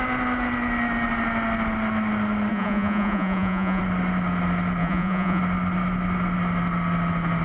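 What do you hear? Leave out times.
Stock BMW S1000RR's inline-four engine running on track, heard onboard with wind rush. Its note dips and climbs gently through the bends.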